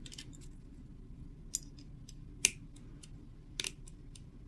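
Needle-nose pliers clicking against the wire trundles and brass shroud of a clock's lantern pinion as the new trundles are pressed in: a string of small, sharp metal clicks, the loudest about two and a half seconds in, over a faint steady hum.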